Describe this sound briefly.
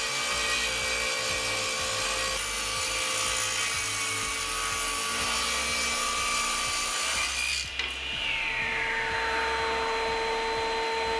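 SIP 01332 10-inch cast iron table saw with a 2200 W motor, running.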